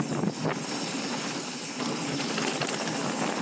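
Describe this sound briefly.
Wind rushing over the camera microphone and knobby tyres rolling on a dirt trail as a Specialized Enduro mountain bike descends.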